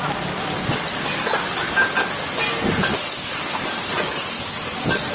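Holy basil stir-fry with crispy pork sizzling in a wok over high heat: a steady hiss of frying sauce, with a few light scrapes of the metal spatula against the wok as it is stirred.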